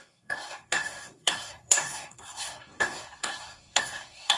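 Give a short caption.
Metal spoon stirring jelly mixture in a stainless steel saucepan, scraping and clinking against the pan.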